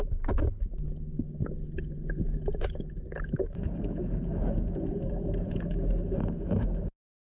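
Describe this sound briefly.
Underwater sound through a GoPro's waterproof housing: gurgling water and bubbles with a low rumble and scattered clicks.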